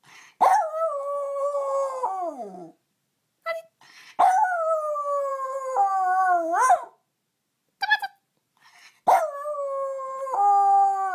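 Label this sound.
dog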